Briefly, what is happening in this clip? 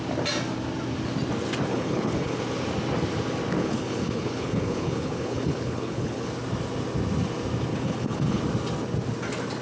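Steady low drone of running engines or machinery on an airport apron, with a few short knocks and clatters from cargo carts and boxes being handled.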